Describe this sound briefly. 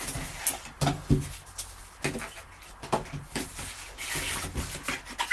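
Cardboard card box and its foam insert handled by gloved hands: irregular rubbing and scraping of cardboard and foam with scattered light knocks as the box is opened and the insert lifted out.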